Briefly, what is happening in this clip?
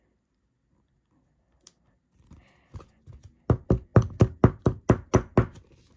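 A baseball card being handled into a rigid clear plastic toploader: scattered small plastic clicks and rustles.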